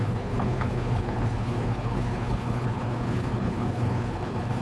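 Steady low electrical or mechanical hum with an even hiss over it, with two faint ticks about half a second in.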